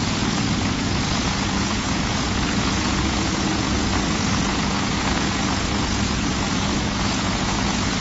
Soundscapes > Other
Ten minutes at: The Power Plant second placement
Field recording taken beneath the towers of a power plant adjacent to its dam. The foreground is the crackling sound of electricity passing through the cables, surrounded by the sounds of nature: grasshoppers, cicadas, crickets, and a few cars in the distance.
cicadas, crickets, electricity, field-recording, grasshopper, insects, lightning, nature, powerplant, summer